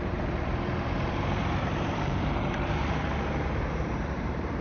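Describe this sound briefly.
Steady engine noise: a light helicopter flying overhead, mixed with road vehicle engines.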